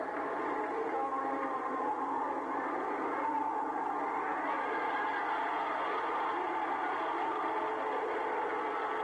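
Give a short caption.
Steady din of a roller derby arena crowd, many voices cheering and talking at once with no single voice standing out. The sound is thin, with no low end, as on an old kinescope television recording.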